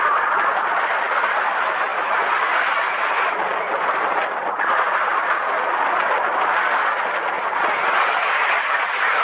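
Steady rush of wind over the microphone of a paraglider pilot's harness-mounted 360° camera in gliding flight.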